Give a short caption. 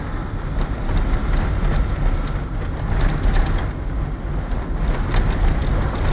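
Car driving along a rough village road, heard from inside the cabin: a steady low rumble of engine and tyres with scattered small clicks and rattles.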